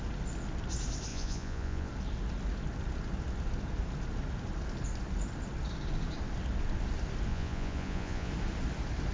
Berlin Bürknerstr., backyard window - strong wind, light snow
constant drone of strong wind in my backyard, effects of a storm hitting the north of germany.
(PCM D50, EM172)